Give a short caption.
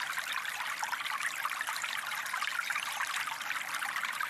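Gentle stream of water flowing steadily, a continuous rushing trickle with no breaks.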